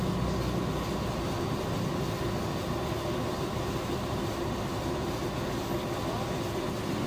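Air compressor running, loud and steady with a fast, even mechanical rhythm.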